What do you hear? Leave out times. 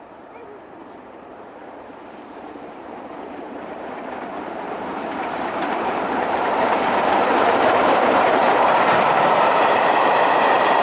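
Steam-hauled passenger train passing at speed, with LMS Royal Scot class three-cylinder 4-6-0 No. 46100 at the head.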